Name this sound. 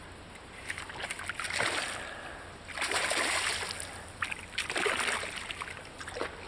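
fish splashing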